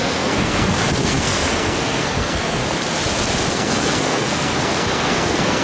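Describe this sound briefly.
Rough sea with waves breaking, a steady wash of surf noise, and wind buffeting the microphone in stronger gusts now and then.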